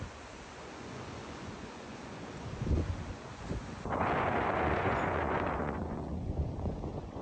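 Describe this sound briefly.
Ocean surf making a steady wash of noise.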